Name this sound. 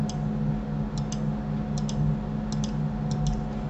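computer mouse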